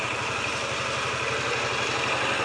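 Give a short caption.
KAMCO power tiller's single-cylinder diesel engine running steadily with a fast, even chug, swelling and easing slightly as the machine is driven round over a layer of straw.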